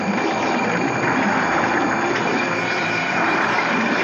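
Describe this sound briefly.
A steady, dense drone from a horror film's soundtrack.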